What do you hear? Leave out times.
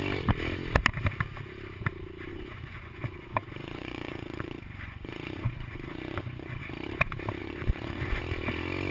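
Kawasaki KLX110 pit bike's small four-stroke single-cylinder engine being ridden hard, its pitch rising and falling as the throttle is worked. Sharp knocks and rattling clatter as the bike bounces over the rough dirt trail.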